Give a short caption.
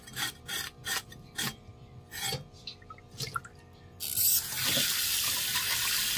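A cleaver scraping scales off a yellowfin tuna tail in quick, repeated strokes.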